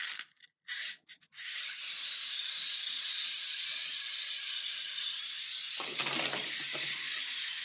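A small clockwork wind-up walking toy: a few short clicks as it is handled and wound, then from under two seconds in its spring motor runs with a steady high whirr as the toy walks across the table.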